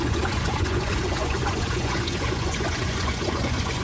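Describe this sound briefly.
Water from a small garden rock fountain trickling and splashing steadily over the stones.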